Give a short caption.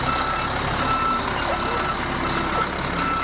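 Oshkosh MK23 MTVR 6x6 truck's 12-litre Caterpillar diesel running at low revs.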